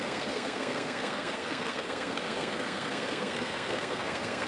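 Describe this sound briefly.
A small waterfall: water pouring over a low stone ledge and splashing across rocks below, a steady rushing with no breaks.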